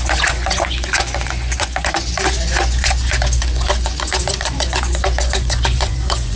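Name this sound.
bucket stirring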